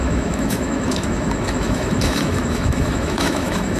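Scissors cutting and scraping along packing tape on a corrugated cardboard box, with rustling and handling of the cardboard and a few scattered clicks. A single sharp click a little past three seconds in is the loudest sound.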